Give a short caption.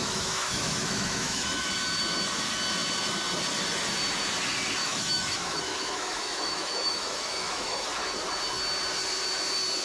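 Cordless battery leaf blower running steadily at full blast with a high whine, blowing debris off the truck.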